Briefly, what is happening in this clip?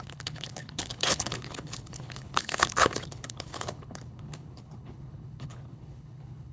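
Foil wrapper of a 2020 Topps Gypsy Queen baseball card pack being torn open and crinkled by hand.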